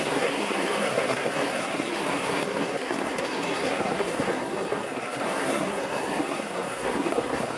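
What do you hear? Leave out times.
Razor Ground Force electric go-kart driving on asphalt.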